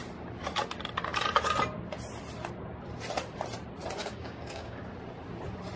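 Irregular faint clicks and light taps, clustered about a half to one and a half seconds in, then scattered and sparser.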